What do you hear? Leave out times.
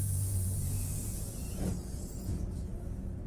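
Steady low rumble of a public-transport vehicle underway, heard from on board.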